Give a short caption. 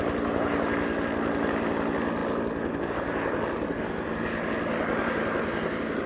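UH-1J helicopter in flight: its two-blade main rotor beats steadily in a fast pulse over a steady whine from its turbine.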